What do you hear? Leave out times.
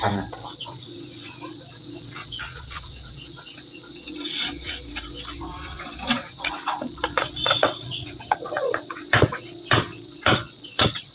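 Machete chopping into a bamboo stick set on a wooden block.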